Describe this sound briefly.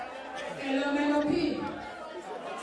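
Voices and chatter in a large hall, with one voice over a microphone standing out.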